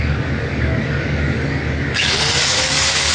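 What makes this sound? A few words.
angle grinder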